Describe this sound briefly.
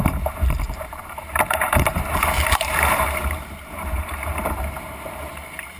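Water splashing and rushing against a plastic sit-on-top kayak, heard close up from a GoPro mounted on its deck, under a steady low rumble of wind on the microphone.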